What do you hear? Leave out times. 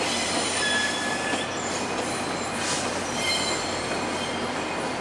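Passenger train led by two F40PH-2 diesel locomotives rolling slowly out of the station over a steady rumble, its wheels giving short, scattered high squeals.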